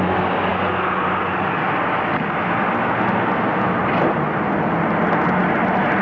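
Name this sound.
tram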